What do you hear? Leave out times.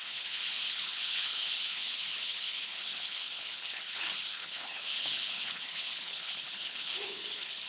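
Chicken and potato pieces sizzling in oil in a wok, with a metal spoon scraping and knocking against the pan as they are stirred.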